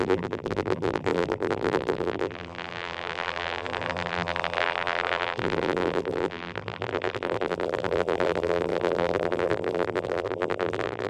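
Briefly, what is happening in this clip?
Fireworks display.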